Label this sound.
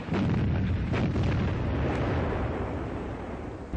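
naval gun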